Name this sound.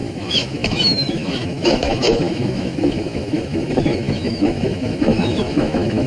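bird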